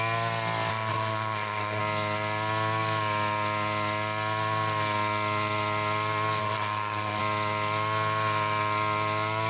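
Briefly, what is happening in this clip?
Backpack brush cutter's small petrol engine running steadily while it cuts grass, its pitch wavering slightly now and then.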